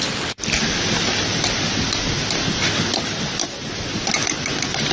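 Metal spoon clinking against a bowl while beating eggs: a few scattered taps at first, then quick, regular clicks, about four or five a second, near the end.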